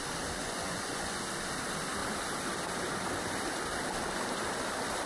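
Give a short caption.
Steady rushing of cascading water in a rocky stream, an even, unbroken roar.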